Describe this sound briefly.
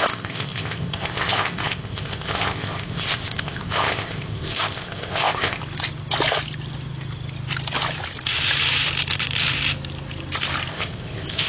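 Hoe chopping and scooping into wet mud, with irregular knocks and squelching, sloshing splashes. A steady low hum runs underneath.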